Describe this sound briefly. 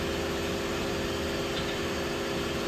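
Laser cutter running with a steady machine hum from its fans and pumps, several fixed tones over an even rushing noise, while the cutting head stands still.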